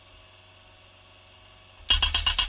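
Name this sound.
post driver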